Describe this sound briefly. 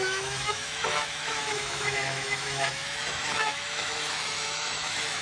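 Angle grinder fitted with an Arbortech TurboPlane blade, shaving the surface of a rough-sawn board: a steady motor whine over the hiss of the blade cutting wood, with a few knocks along the way.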